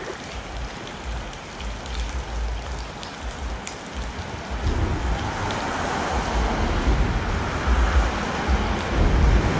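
Flowing creek water and rain falling on its surface, with an irregular low rumble underneath that grows louder about halfway through.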